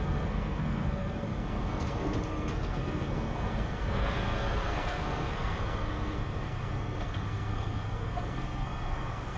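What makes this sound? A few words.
forklift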